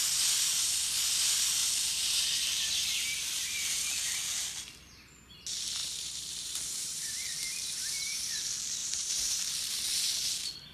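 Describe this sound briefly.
Fine white sand poured from a small plastic cup into a plastic tray: a steady hiss in four pours with short breaks between them.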